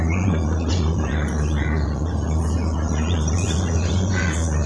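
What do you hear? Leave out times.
Birds chirping and calling over a steady, high cricket trill.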